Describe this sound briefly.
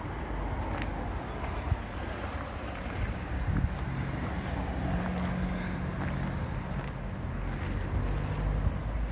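Volkswagen Golf 2.0 TDI four-cylinder diesel idling steadily.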